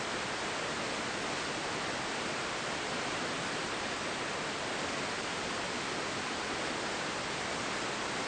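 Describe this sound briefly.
Steady rush of fast-flowing river water tumbling over rocks, an even hiss that does not change.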